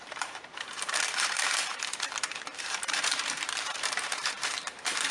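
Paper sandwich bags rustling and crinkling as they are handled, with a couple of sharper clicks from a hand stapler near the end as a ribbon is stapled to a cardboard strip.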